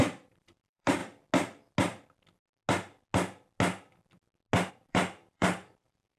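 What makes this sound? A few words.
hammer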